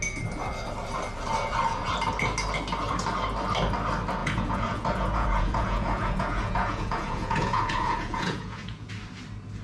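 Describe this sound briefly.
Hot water poured from a stainless steel kettle into a mug.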